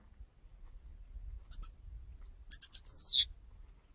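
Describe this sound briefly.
European goldfinch singing.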